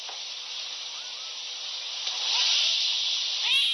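Steady hiss, swelling a little past the middle, with a cat beginning to meow near the end, its call rising in pitch.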